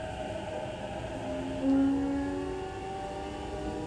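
JR East E233-5000 series electric train running, heard from inside a passenger car: a steady rumble of wheels on rails under the whine of the inverter and traction motors, whose several tones slide slowly in pitch, some climbing through the second half.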